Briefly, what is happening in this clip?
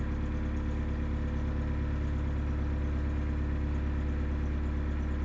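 Narrowboat's diesel engine running steadily at low cruising revs, a deep even hum that holds the same pitch throughout.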